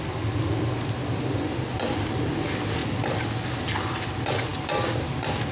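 A pounded chili, shallot, garlic and dried-shrimp paste sizzling in hot oil in a wok while a wooden spatula stirs it. The spatula knocks and scrapes against the pan about five times, loudest about two and four and a half seconds in.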